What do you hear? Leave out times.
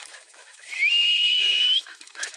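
Excited hunting dogs panting and scuffling close up.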